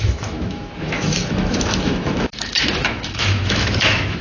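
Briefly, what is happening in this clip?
A key jangling on its tag as it is worked in the lock of a wooden lattice door, with several sharp metallic clicks from the lock and door.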